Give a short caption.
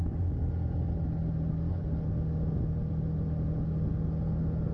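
Suzuki Marauder motorcycle engine running steadily while riding.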